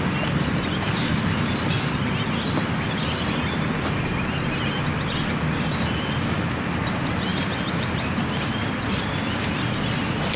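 Small birds chirping repeatedly over a steady low outdoor background noise, with a single sharp click near the end.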